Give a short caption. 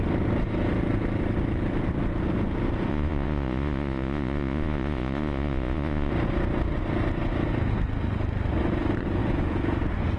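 Motorcycle engine running steadily at cruising speed, heard from a camera mounted on the moving bike.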